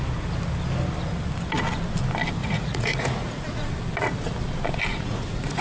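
A metal ladle stirring a clay pot of boiling broth, clinking against the pot several times, over a steady low buzz.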